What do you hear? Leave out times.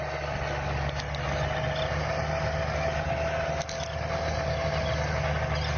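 Farm tractor engine running steadily under load while pulling a rotavator through grassy soil, with a steady mid-pitched whine over the engine note.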